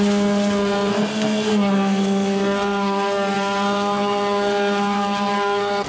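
Concrete vibrator running in freshly poured concrete, a steady electric hum at one constant pitch that shifts slightly about two seconds in and cuts off suddenly near the end. The vibrator is consolidating the concrete so it fills around the rebar in the formwork.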